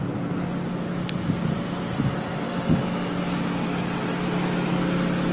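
A car engine idling with a steady low hum. Sharp clicks near the end come as the car door latch is worked open.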